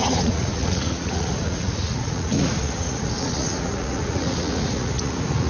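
Insects calling in a steady, high-pitched, unbroken drone over a low background rumble, with one short sharp knock about two seconds in.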